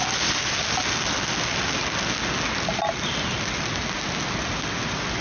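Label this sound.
frying food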